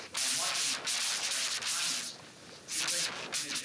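Clothing rubbing against a clip-on microphone in repeated rustling bursts of about half a second to a second each, covering faint, low speech.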